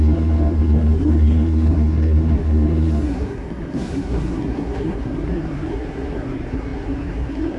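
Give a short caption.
Interior running noise of an old Cologne Stadtbahn light-rail car under way: a loud, steady low rumble with the odd click from the wheels and car body.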